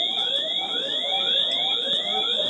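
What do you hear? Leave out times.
School fire alarm sounding for a fire drill.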